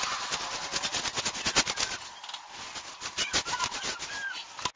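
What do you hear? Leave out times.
Bristle paintbrush scraping along wooden slats in repeated quick strokes as it coats the wood.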